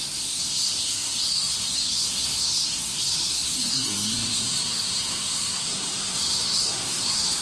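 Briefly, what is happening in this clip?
Cicadas calling: a steady high-pitched hiss.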